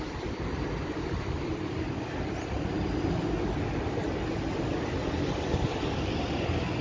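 Steady city background noise, mostly a low rumble of traffic.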